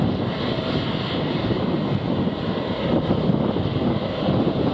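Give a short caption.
Boeing 737-800 jet engines running at low taxi power, under heavy, gusting wind buffeting the microphone.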